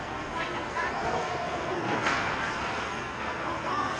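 Ice hockey rink ambience: a steady wash of skate blades and sticks on the ice, with faint distant shouting voices.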